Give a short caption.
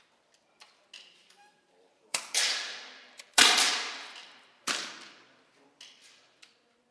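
Shots from a Daystate Red Wolf .177 pre-charged pneumatic air rifle.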